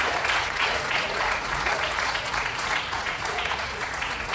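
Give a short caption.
Crowd applauding, a steady patter of many hands clapping.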